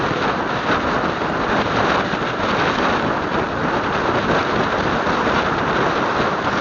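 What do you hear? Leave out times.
Wind rushing over the microphone of a moving motorcycle, mixed with engine and road noise.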